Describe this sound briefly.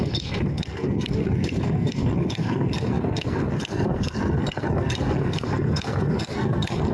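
BMW driving along a street, heard with the microphone held outside the window.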